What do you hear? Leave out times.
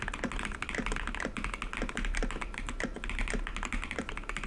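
Typing on a custom Ikki68 Aurora mechanical keyboard with lubed, filmed JWK Quartz linear switches, an aluminium plate, silicone gaskets and PBT keycaps.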